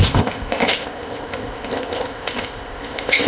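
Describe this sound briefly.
Diecast toy cars clicking and clattering against one another and the wooden tabletop as they slide into a flap-covered hole and drop through it. The clicks come in irregular bursts.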